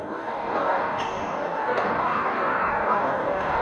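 Badminton rally: a racket strikes the shuttlecock once about halfway through, and court shoes squeak briefly on the floor, over a steady murmur of spectator chatter.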